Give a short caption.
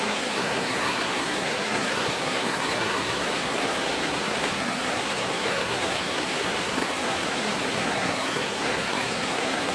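Heavy rain falling steadily, a dense, even hiss that stays at the same level throughout.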